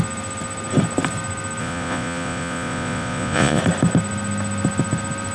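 Scattered soft taps and knocks over a faint steady room hum, the loudest a quick run of several just past the middle.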